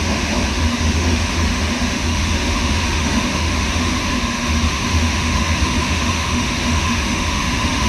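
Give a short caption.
Sonex light aircraft in steady flight: its engine and propeller running at a constant, unchanging pitch, under a heavy rush of wind on a camera mounted outside below the wing.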